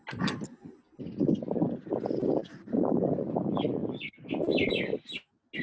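Indistinct, garbled talk coming through a video call's audio, in bursts broken by short gaps, with no clear words.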